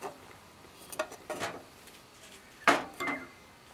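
Several short clinks and knocks of metal hardware and tools against a cut stone block, irregularly spaced, the loudest about three seconds in.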